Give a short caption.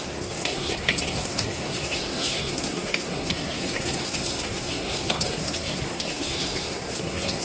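A kitchen faucet running a thin stream onto cupped hands and a wet lovebird, with steady splashing and dripping into the sink.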